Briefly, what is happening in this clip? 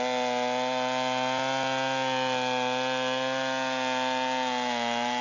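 Two-stroke chainsaw running under load as it rips a log lengthwise into planks.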